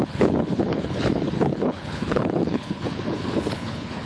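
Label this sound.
motorcycle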